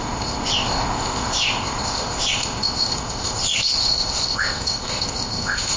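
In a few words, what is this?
dog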